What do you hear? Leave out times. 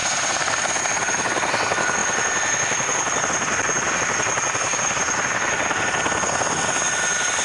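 Military helicopters, a CH-47 Chinook and UH-60 Black Hawks, running on the ground with rotors turning: a loud, steady rush of rotor and engine noise with a constant high-pitched whine.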